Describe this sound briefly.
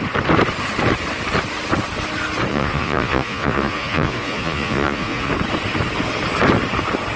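Moving train heard from on board.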